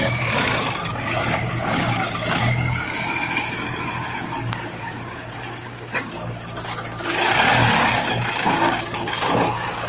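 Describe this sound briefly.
Diesel engines of a Powertrac 434 DS Plus tractor and a JCB 3DX backhoe loader running in the mud, the engine note rising and falling as they rev under load at times.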